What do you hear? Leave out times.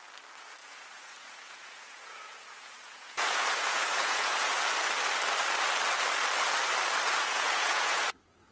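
Fairly heavy rain falling.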